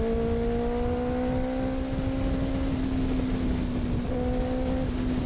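Benelli motorcycle engine pulling at cruising speed, its pitch rising gently for the first two or three seconds and then holding steady, with heavy wind noise over the rider's microphone.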